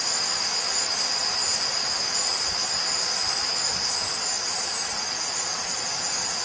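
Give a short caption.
Steady, unbroken high-pitched chorus of insects, crickets, trilling in the grass.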